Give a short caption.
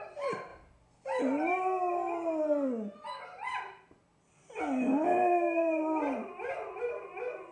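A black dog howling.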